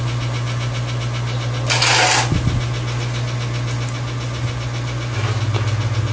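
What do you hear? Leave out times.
A cat meowing a few times.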